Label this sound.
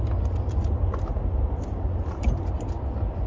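wiring connectors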